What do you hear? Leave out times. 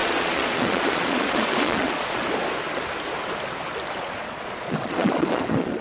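Steady rushing outdoor noise that slowly fades.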